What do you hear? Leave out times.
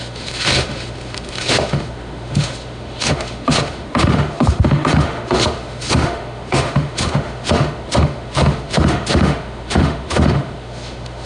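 Chef's knife chopping fresh spinach on a wooden cutting board.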